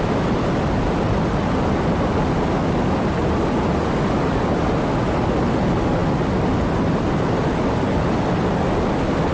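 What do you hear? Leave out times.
Heavy rain driven by wind: a loud, steady, deep rushing noise with no separate drops or gusts standing out.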